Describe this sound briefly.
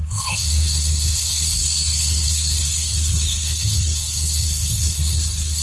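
Outdoor ambience: a constant low rumble under a steady high hiss.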